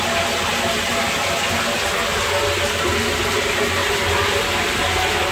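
Water pouring steadily into a plastic water tank from its float-valve inlet, a constant rushing splash heard from inside the closed tank.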